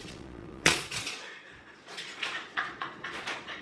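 A sharp click about a second in, then a string of light clicks and rustles from scissors and a throw pillow being handled.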